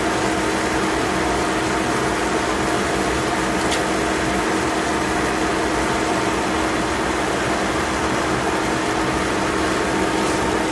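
Miso-marinated chicken cooking in a stainless steel pan on the stove: a steady sizzling hiss over a steady hum, with one faint click about four seconds in.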